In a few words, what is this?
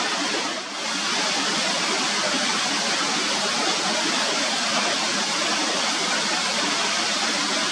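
ambient noise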